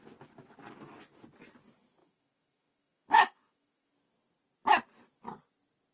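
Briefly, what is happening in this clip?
Young whippet–Jack Russell cross puppy playing: stretches of growling.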